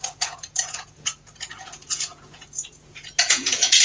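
Small junction box of a canless LED recessed light being handled and worked at by hand: a run of light, irregular clicks and ticks, with a louder burst of clicking and rattling about three and a half seconds in.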